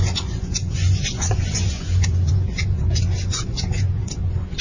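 Close-up eating: a man chewing a mouthful of rice and fried chicken, with many small sharp clicks and smacks as chopsticks work the food from a plastic cup, over a low pulsing rumble.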